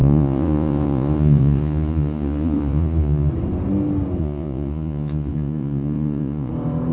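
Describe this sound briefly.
BMW M3 (G80) twin-turbo straight-six engine, heard from inside the cabin, pulling hard under full throttle with its pitch climbing through the gears.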